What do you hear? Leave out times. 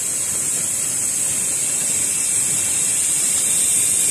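Steady high-pitched insect chorus, a continuous shrill hiss from the surrounding vegetation.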